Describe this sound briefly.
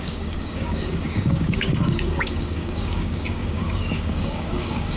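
Coconut oil poured in a thin stream from a glass bottle into an iron kadai: a faint trickle.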